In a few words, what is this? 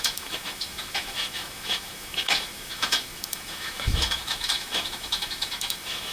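computer mouse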